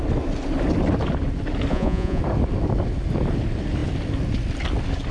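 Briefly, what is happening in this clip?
Wind buffeting the action camera's microphone as a Commencal Meta TR 29 mountain bike rides down a dry dirt singletrack, its tyres rumbling over the ground, with scattered knocks and rattles from the bike over bumps and a steady hum underneath.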